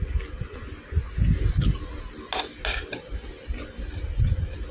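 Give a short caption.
A metal spoon scraping and clinking against a bowl as it scoops up rice, with a few sharp clinks.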